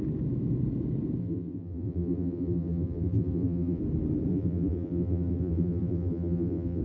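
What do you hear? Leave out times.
Steady low rumble of a jet airliner's cabin noise in flight, engine and airflow noise heard from a window seat.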